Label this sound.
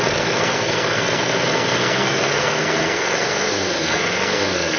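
diesel engine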